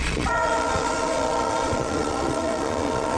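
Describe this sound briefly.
Illinois Terminal 1605 diesel locomotive's horn sounding the grade-crossing signal: two long blasts, one short and one long, over the running engine. After the last blast a bell rings steadily.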